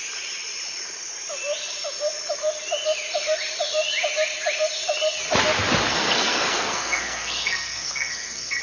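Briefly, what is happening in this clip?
Cockatiels chirping and whistling.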